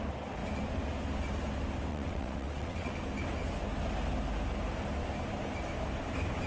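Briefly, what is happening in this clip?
Interior sound of a SOR NB12 city bus with an Iveco Tector six-cylinder diesel and ZF automatic gearbox, heard from the passenger cabin.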